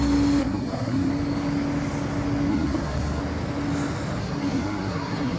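Steady outdoor city noise: a constant hum over an even rushing sound, like traffic. It cuts off abruptly near the end.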